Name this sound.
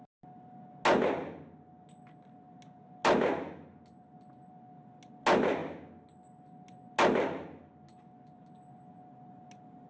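pistol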